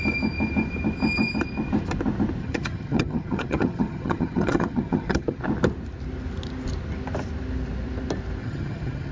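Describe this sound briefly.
Plastic interior trim and clips around the headliner of a 2016 Toyota Camry being pried loose with a plastic trim tool: a busy run of sharp clicks, taps and rattles.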